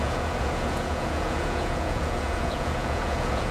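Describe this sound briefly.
A heavy truck-mounted crane's diesel engine runs steadily while it lifts a derailed centerbeam flatcar.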